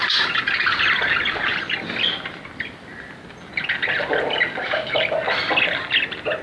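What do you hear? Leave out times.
Budgerigars chirping and chattering in uneven bursts with short pauses.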